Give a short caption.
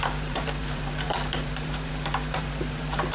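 Hand screwdriver driving a small screw in: faint, irregular light clicks and ticks, about fifteen of them scattered unevenly.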